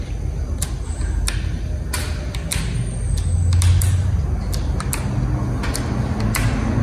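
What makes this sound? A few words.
clicks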